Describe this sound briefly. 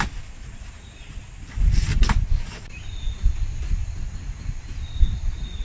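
A knife slicing through roof thatch of layered leaves in about five quick, sharp strokes, over a steady high insect drone.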